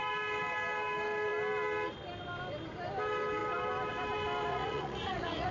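A vehicle horn sounding two long, steady blasts of about two seconds each, a second apart. People are talking underneath.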